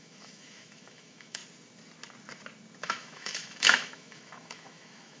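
Picture-book page being turned by hand: faint paper crackles and small clicks, with one louder paper rustle about three and a half seconds in.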